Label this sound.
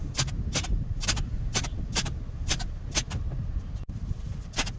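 staple gun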